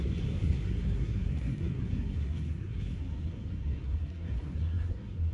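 Tank wagons of a freight train rolling past, a steady low rumble of steel wheels on the rails.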